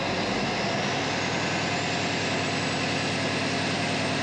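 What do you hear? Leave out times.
A few knocks.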